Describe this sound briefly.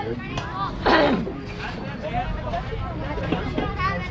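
Overlapping voices of children and adults chattering and calling out.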